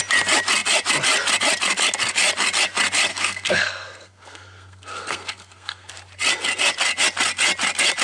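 Hand saw cutting through a round of firewood log, about four or five quick back-and-forth strokes a second. The sawing stops for a couple of seconds around the middle, then starts again.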